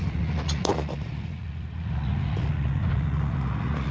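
1999 Bentley Arnage's V8 engine idling steadily, with a brief tap about a second in.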